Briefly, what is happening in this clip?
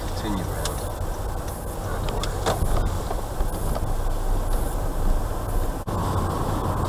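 Steady low engine and road rumble heard inside a car's cabin as it moves slowly through a turn.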